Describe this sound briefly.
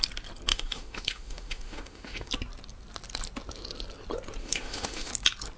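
Close-miked eating of spicy crayfish tails: a dense, irregular crackling as the shells are peeled apart by fingers, mixed with chewing and crunching.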